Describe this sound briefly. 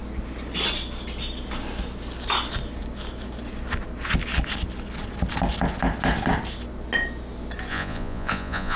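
Knife cutting through a baked flaky pie crust: irregular crackling of the crust and clicks of the metal blade against the ceramic pie dish.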